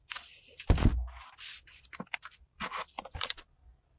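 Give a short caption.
Close-up handling sounds of kinetic sand being packed by hand into a thin plastic face-mask mould: scattered sharp clicks and taps.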